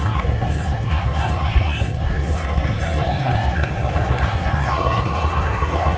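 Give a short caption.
Footfalls of a large pack of runners on grass, a dense continuous patter as the field passes close by, with spectators' scattered shouts and cheering voices over it.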